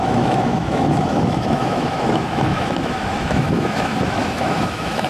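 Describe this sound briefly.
Penny board's small plastic-deck wheels rolling over concrete: a steady rumble with wind on the microphone.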